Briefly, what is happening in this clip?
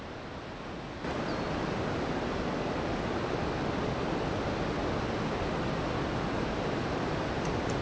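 Steady noise of breaking ocean surf, with no voices.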